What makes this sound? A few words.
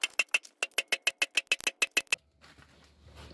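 hammer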